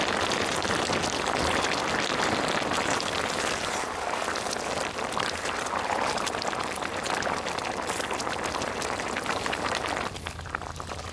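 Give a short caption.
Spicy braised chicken and webfoot octopus sizzling and bubbling hard in a cast-iron cauldron-lid pan.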